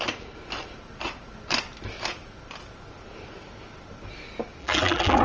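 Wooden pepper mill grinding peppercorns: a short crunchy crack about twice a second with each twist, then a louder clatter about five seconds in.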